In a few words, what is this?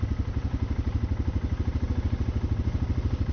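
motorcycle engine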